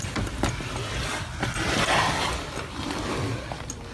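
A few sharp knocks and scuffs in the first second, then rustling of clothing and a backpack against stone and a phone camera, as someone scrambles out onto a rooftop.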